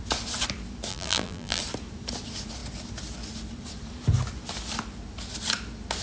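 Deck of MAC (metaphorical associative) cards being shuffled by hand: faint, irregular clicks and riffles of card against card, with soft low thumps at the start and about three and a half seconds in.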